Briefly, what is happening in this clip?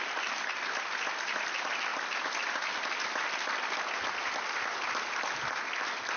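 Large audience applauding.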